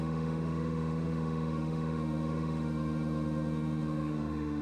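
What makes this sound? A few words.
outboard motor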